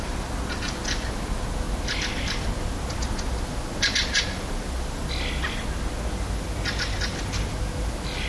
Sound effects > Animals
A peaceful ambient field recording of birds singing in a quiet urban garden, captured in stereo. Recorded in early spring using a mobile phone microphone. Ideal for use in meditation, ambient soundtracks, background layering, or nature projects. No processing or effects applied – natural, unedited soundscape.